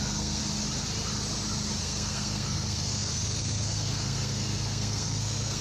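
Steady, high-pitched insect chorus, cricket-like, running without a break, over a low steady hum.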